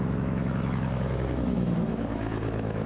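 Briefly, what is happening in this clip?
Diesel semi truck driving along a highway with other traffic, its engine giving a deep steady drone.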